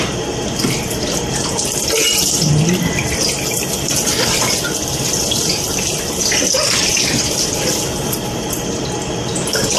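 Kitchen tap running into a sink while a white plastic baby-bottle sterilizer container is rinsed under it, water splashing in and off the container. The splashing swells briefly about two seconds in and again about seven seconds in.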